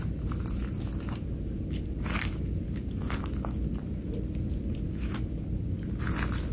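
Footsteps crunching through dry leaf litter on the forest floor, irregular steps about a second apart, over a steady low rumble.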